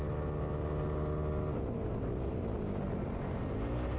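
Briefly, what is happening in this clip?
Yamaha Aerox scooter's 195cc single-cylinder engine under way, heard from the rider's seat, its pitch rising and falling with the throttle.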